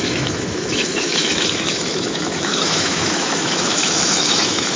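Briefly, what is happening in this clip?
Breaded fish fillets frying in oil in a cast-iron skillet: a steady sizzle with fine crackles.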